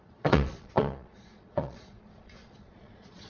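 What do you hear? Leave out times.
Plastic computer fans being set down and pressed onto a fan mounting panel by hand: a series of knocks and clicks.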